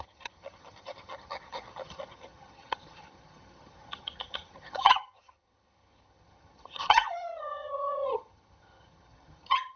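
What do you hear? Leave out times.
Siberian husky puppy vocalizing.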